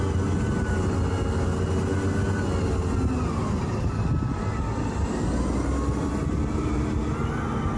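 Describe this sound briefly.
Caterpillar 990 wheel loader's V12 diesel engine running hard while it dumps, digs and lifts coal, its pitch rising and falling as the operator works the throttle.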